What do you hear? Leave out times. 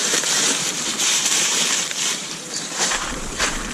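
Black plastic bin-bag and stretch-film wrapping being cut and torn off a pallet load, crinkling and rustling continuously with many short crackles.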